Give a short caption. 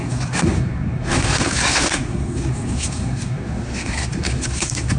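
Packaging handled by hand: an open cardboard box of paper-wrapped charcoal rolls rustling and crinkling, with scattered sharp clicks and scrapes.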